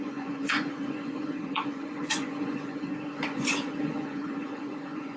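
Kitchen knife knocking on a wooden cutting board while roasted chiles are cut and seeded, about five sharp taps spread over a few seconds, the first the loudest. A steady low hum runs underneath.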